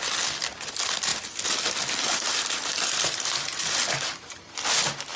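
Paper lining a woven bamboo sticky-rice basket crinkling and crumpling in irregular bursts as it is folded and pressed around steamed sticky rice.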